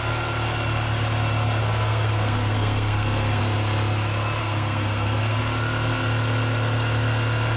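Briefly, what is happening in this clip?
Hand-held electric power tool working the rim of a plastic barrel.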